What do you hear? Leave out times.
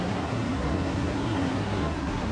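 Onboard sound of a hypercar running flat out at very high speed: a loud, steady rush of wind and road noise over a drivetrain hum.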